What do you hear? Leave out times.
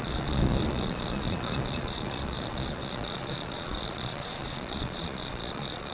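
Night chorus of crickets: a steady, rapidly pulsing high trill.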